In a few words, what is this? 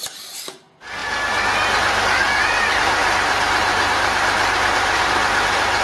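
log splitter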